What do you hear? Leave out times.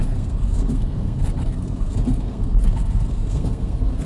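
Rain hitting the roof and windshield of a car, heard from inside the cabin as a dense, steady spatter over the low rumble of the car driving on a wet road.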